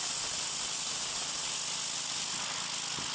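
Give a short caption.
Troy-Bilt 2200 psi gas pressure washer's oscillating-tip spray blasting a concrete sidewalk, a loud steady hiss with the washer's small engine running steadily underneath.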